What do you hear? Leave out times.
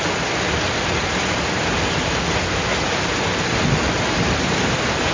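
Heavy, steady downpour of rain hitting the pavement.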